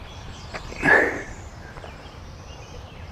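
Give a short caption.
Movement sounds of a forehand disc golf throw.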